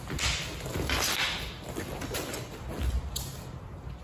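A few short swishes and taps as a Japanese sword and its wooden scabbard are swung and moved in iai practice, the sharpest about one and a half seconds in.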